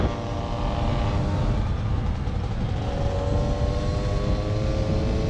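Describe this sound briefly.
Moped engine running hard at high revs, its pitch slowly climbing as it gathers speed.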